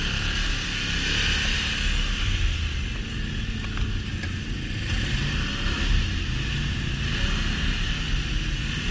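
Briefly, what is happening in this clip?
Off-road quad or side-by-side engine running, its revs rising and falling.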